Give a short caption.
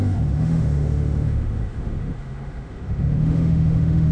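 Inside the cab of a straight-piped Ram pickup.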